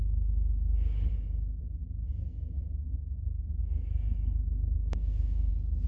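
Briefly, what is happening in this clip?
1965 Fiam traction elevator in operation: a steady low rumble.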